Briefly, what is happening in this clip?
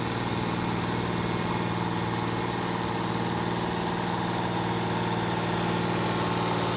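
Deutz tractor's air-cooled diesel engine running steadily under heavy load as it drags a weight-transfer sled at low speed, holding an even pitch throughout.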